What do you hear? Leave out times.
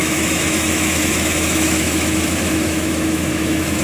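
Kubota rice combine harvester running as it cuts rice.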